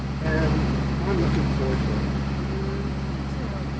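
A sailboat's engine running with a steady low hum while under way, and a few faint voice sounds over it.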